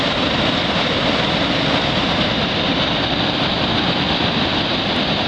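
A waterfall about 15 metres high pouring, making a steady, very loud rush of falling water.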